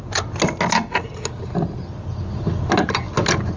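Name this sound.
handling noise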